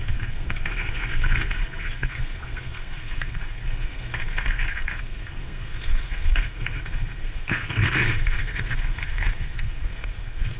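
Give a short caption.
Mountain bike riding fast down a dirt forest trail: a continuous low rumble of tyres and air on the helmet camera, with many sharp clicks and knocks from the bike rattling over roots and bumps.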